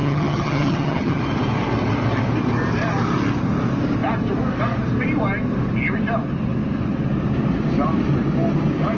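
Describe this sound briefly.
A field of 358 modified dirt track cars' V8 engines running together in a steady, loud drone as the pack circles the track, with voices mixed in.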